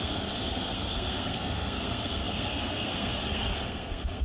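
Steady rush of water pouring through the gates of a concrete dam spillway, with two brief low thumps near the end.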